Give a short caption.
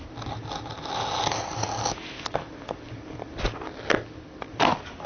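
Kitchen handling sounds: scattered clicks and knocks of dishes or utensils being set down and handled.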